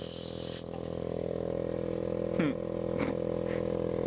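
DWM Copeland semi-hermetic R22 refrigeration compressor running steadily on a variable-frequency drive as a vacuum pump, drawing air out of a car tyre; a steady hum with many overtones. A brief hiss near the start, and two short pitched chirps about half a second apart a few seconds in.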